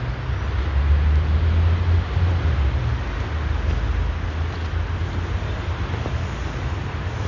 winter night in front of Marienkirche, Aporee workshop
radio aporee sound tracks workshop GPS positioning walk part 7, front of Marienkirche